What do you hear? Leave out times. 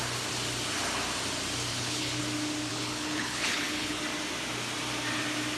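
Finger jointing line running: a steady machine hum with mid-pitched tones that start and stop, and scattered knocks and clicks as boards move through.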